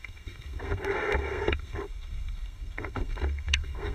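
A runner's footsteps on a gravel track and breathing, with a low rumble from the body-worn camera jostling as he runs.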